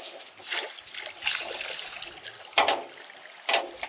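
Water splashing and sloshing beside a boat, with two sharp, loud splashes about three and nearly four seconds in.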